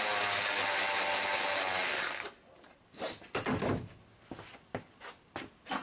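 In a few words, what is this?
power ratchet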